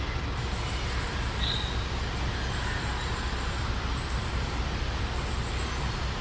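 Steady low background rumble with no distinct events, and a brief faint high chirp about one and a half seconds in; the snake swallowing its prey makes no audible sound.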